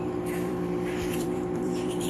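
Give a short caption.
A steady machine hum throughout, with short bursts of rustling and scraping from towels being handled and rubbed over newborn puppies.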